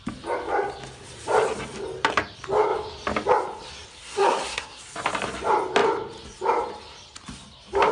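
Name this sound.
dog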